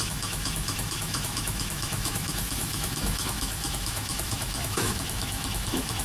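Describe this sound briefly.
Indian-made copy of a Wiggers Stirling hot-air engine running, its linkages and pistons giving a faint, steady, rapid clicking.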